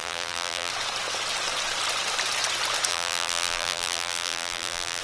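Hot spring water running steadily into a pool: a constant rushing hiss of flowing water, with a faint low hum underneath.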